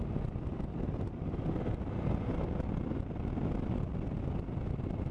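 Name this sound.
motorcycle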